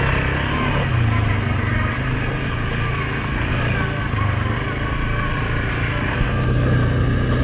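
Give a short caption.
2019 Suzuki King Quad 750 ATV's single-cylinder engine running under way, its note rising and falling several times with the throttle.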